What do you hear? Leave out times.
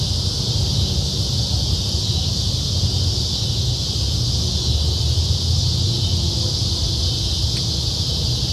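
Steady evening chorus of insects, a continuous high even drone, over a low steady rumble.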